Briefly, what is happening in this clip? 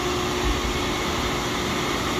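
Robotic MIG welding arc sizzling in two stretches.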